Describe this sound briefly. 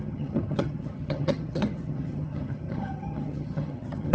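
Small scattered metallic clicks and taps of a bolt and washer being turned by hand, securing a rubber floor mat to a scooter's plastic floorboard, over steady background noise.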